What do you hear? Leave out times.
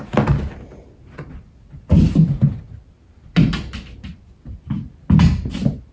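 Two cats pouncing and leaping at a wall and landing on carpet: irregular thumps and scuffles in about five clusters with short quiet gaps.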